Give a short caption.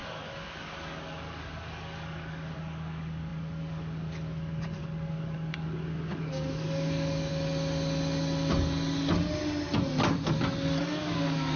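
Ford 6.4 L Power Stroke diesel running with its Chelsea PTO just engaged, driving the crane's hydraulic pump.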